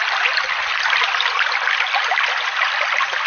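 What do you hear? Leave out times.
Mountain creek: a steady rush and trickle of water running over rocks, with no deep rumble.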